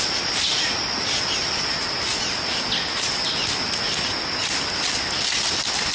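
Footsteps crunching and crackling through dry leaf litter, more of them in the last second or so, over a steady high insect drone.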